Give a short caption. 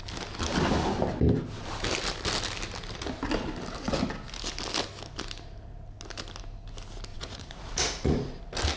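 Packaging being unwrapped and handled: irregular crinkling and rustling.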